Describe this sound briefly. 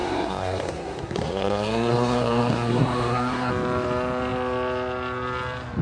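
Model airplane's engine running through aerobatics, its pitch gliding up and down as the plane passes and the throttle changes.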